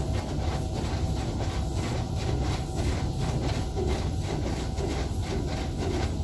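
Touchless car wash water spray beating on the car, heard from inside the cabin: a steady rush of water that pulses evenly about two to three times a second as the nozzles sweep across.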